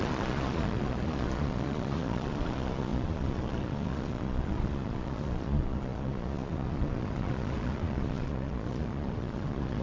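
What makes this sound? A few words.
ocean waves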